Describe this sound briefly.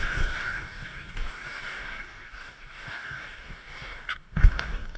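Skis sliding and carving on packed snow: a steady hissing scrape that swells and fades from turn to turn.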